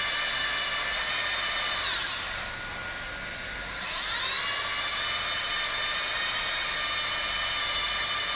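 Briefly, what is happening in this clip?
Automatic hot-air plastic welding machine running with a steady high whine.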